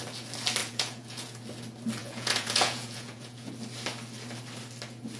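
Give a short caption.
Plastic bubble wrap crinkling and crackling as scissors cut along it and hands pull it open, in irregular bursts throughout, with a couple of sharp clicks.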